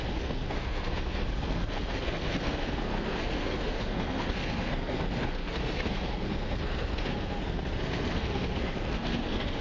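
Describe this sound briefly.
Freight train cars (covered hoppers and boxcars) rolling steadily past close by: a continuous rumble and clatter of steel wheels on rail.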